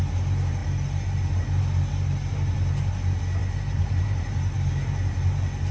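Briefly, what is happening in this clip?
Hotpoint Reversomatic 9327 vented tumble dryer running, its motor and drum giving a steady low hum.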